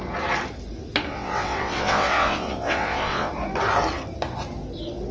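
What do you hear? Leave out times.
Metal spoon stirring cornmeal into hot water in a metal pot as it thickens into polenta.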